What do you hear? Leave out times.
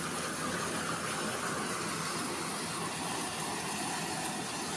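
Corn sheller with a blower fan running steadily while shelling corn, a loud, dense, unbroken mechanical rattle.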